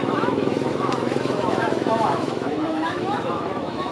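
People talking, with a steady low motor hum running underneath.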